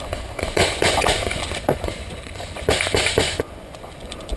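Paintball markers firing: about four single shots spread over the first two seconds, then a quick string of about five shots around three seconds in.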